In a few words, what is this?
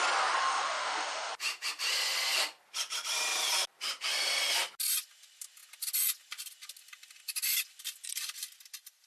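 cordless drill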